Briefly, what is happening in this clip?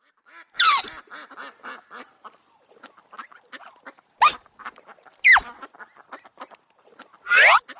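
Duck quacking.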